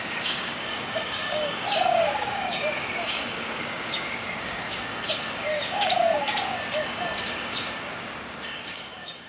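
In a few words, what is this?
sparrow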